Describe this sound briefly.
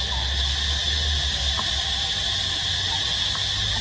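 Steady high-pitched drone of insects calling in the undergrowth, with a low rumble underneath.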